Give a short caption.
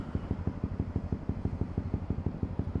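2018 Honda CB150R's single-cylinder engine idling steadily, a quick, even putter.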